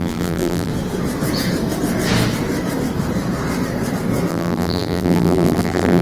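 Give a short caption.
Yellow pastel crayon rubbed back and forth over sketchbook paper, colouring in a drawing: a faint, steady rubbing.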